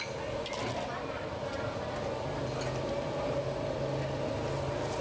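A metal ladle clinks against a large steel broth pot a few times in the first two seconds, over a steady hum and background voices.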